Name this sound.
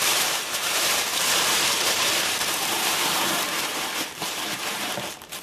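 tissue paper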